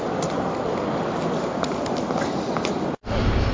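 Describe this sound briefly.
Steady background noise of a city street with traffic, with a few faint clicks.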